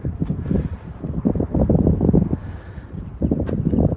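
Wind buffeting the microphone, rising and falling in uneven gusts, with a couple of faint clicks.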